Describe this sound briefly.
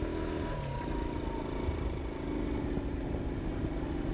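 Honda TMX 155's single-cylinder four-stroke engine running steadily under way.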